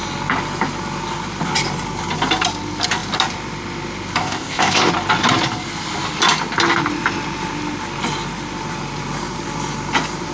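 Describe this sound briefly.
JCB 3DX backhoe loader's diesel engine running steadily under load while the backhoe digs, with irregular clanks and knocks as the bucket and boom linkage work through the soil, loudest a few times in clusters.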